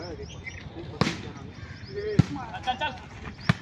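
A volleyball being struck three times, about a second and a quarter apart, as the ball is passed and played over the net. Players' voices call faintly between the hits.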